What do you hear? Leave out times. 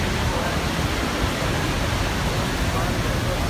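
Steady rushing roar of Niagara's American Falls mixed with wind over the open boat deck, with a crowd of passengers talking faintly.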